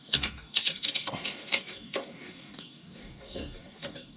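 Small metal clicks and scrapes of a screwdriver working loose the pushrod cover clip on a Harley-Davidson Ironhead engine. There are several sharp ticks in the first couple of seconds, then quieter fiddling.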